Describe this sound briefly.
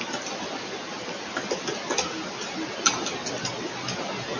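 Computer keyboard keystrokes, faint and irregular: single clicks and short runs of a few keys with pauses between, as a command is typed with tab completion.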